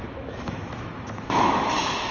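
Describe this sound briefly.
Tennis ball being hit with rackets and bouncing on an indoor hard court during a rally.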